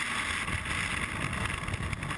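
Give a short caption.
Freefall airflow rushing over a jumper's helmet-mounted camera: a loud, steady rush of wind noise with a low rumble, unbroken throughout.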